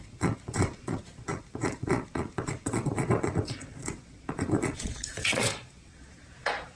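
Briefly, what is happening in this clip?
A handheld craft weeding tool picking and scratching at thin cut vinyl, making faint small clicks and scratches.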